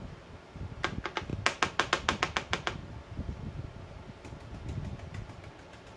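Stiff paint brush dabbed repeatedly through a stencil against a painted cabinet door: a quick run of about a dozen sharp taps, about seven a second, then fainter, sparser taps.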